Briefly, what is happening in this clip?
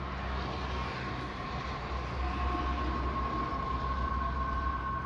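Traffic going by on the highway.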